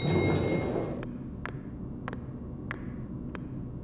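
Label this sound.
door and footsteps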